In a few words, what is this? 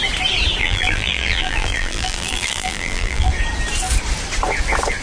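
birds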